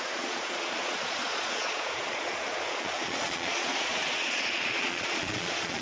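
Waterfall cascading over rocks: a steady rushing of white water.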